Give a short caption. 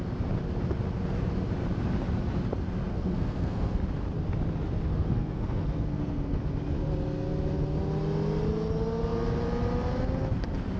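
Suzuki GSX-R1000 K4 inline-four engine running hard at speed, with wind rushing over the microphone.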